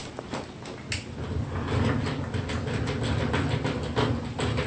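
Small poodle moving about in its wire crate: irregular light clicks and taps, with a low steady hum underneath from about a second in.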